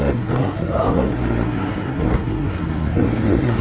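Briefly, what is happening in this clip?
Motocross bike engine racing on a dirt track, revving hard and dropping back over and over as it accelerates and shifts.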